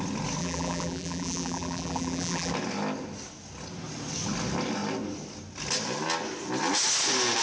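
BMW M4 safety car's twin-turbo straight-six, through its M Performance exhaust, idling steadily and then revved repeatedly, the pitch rising and falling with each blip. It is louder and harsher in the last second.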